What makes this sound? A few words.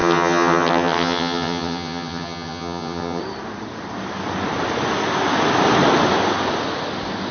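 ocean surf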